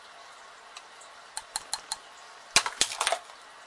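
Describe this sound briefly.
Tablespoons of rice flour being scooped from a plastic bag and tipped into a ceramic mug: the bag crinkles and the spoon clicks against the mug, in a few short bursts of clicks and rustles.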